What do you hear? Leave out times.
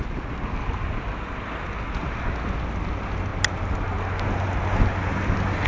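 Wind buffeting the microphone of a camera carried on a moving bicycle, with the rumble and rattle of the bike rolling over rough paving.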